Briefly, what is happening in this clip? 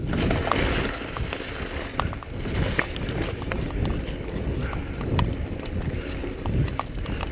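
Wind buffeting the camera microphone as a mountain bike rides fast down a dirt trail, with tyre roar on dirt and frequent clicks and rattles from the bike over bumps.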